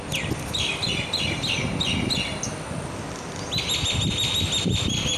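A bird calling: a few quick downward-sweeping notes, then rapid runs of chirps, ending in a steady high series of chirps. A few low thumps come near the end.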